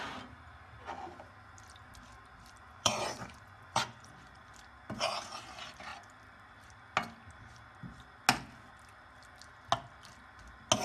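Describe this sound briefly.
A metal spoon stirring chicken pieces in a non-stick frying pan: about a dozen irregular scrapes and clinks of metal on the pan, with wet squelches from the milk-moistened meat.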